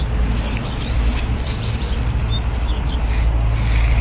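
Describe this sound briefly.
Kitten mewing.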